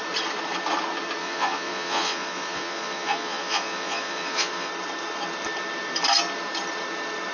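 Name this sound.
metal parts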